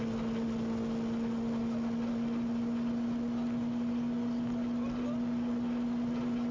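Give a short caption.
Volkswagen Golf 2 GTI rally car's four-cylinder engine pulling hard at steady revs, heard from inside the cabin. The note holds one level pitch throughout, with tyre and road noise underneath.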